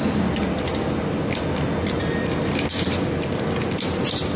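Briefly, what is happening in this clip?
Small screwdriver clicking and scraping on the brass terminal screws of a switchboard plate as a wire is tightened into a terminal.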